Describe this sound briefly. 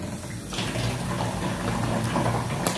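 A few short knocks.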